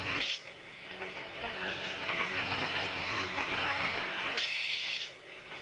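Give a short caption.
Freight train of hopper wagons rolling past, wheels clattering over the rail joints.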